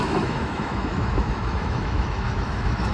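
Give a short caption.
A John Deere 310J backhoe loader's four-cylinder diesel engine revs up and down as the backhoe boom and bucket are worked.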